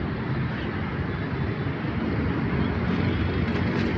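Steady, continuous rumble of engines and city traffic.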